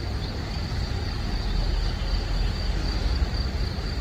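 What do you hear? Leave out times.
Insects in the meadow chirring, a steady high-pitched buzz over a faint low rumble.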